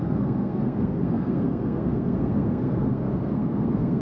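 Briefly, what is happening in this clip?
Airbus A330 cabin noise heard from a window seat over the wing: a loud, steady rush of engines and airflow on the descent into landing, with a few faint clicks.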